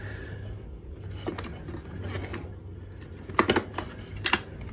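Plastic Fisher-Price Chatter Telephone toy being handled and turned over, giving light plastic clicks and knocks: one about one and a half seconds in, a quick cluster of three past the middle and two more near the end.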